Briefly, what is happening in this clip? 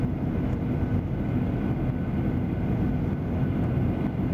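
Steady engine and airflow noise inside a passenger airliner's cabin in flight, deep and even, with faint steady tones held above it.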